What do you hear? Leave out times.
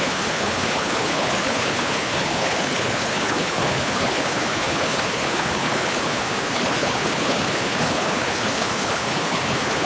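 Glacial meltwater river rushing over rapids and boulders, a loud steady rush of water.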